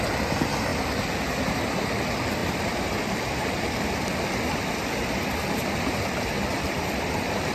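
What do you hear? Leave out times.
Steady rushing of a creek flowing over rocks.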